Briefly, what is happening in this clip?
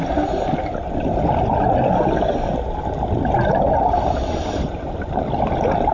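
Scuba diver breathing through a regulator underwater.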